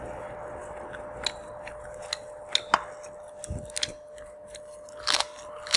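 Eating sounds: chewing, with a scatter of sharp clicks and crunches as fingers pick lettuce and rice off a metal tray and a bite is taken, over a faint steady hum.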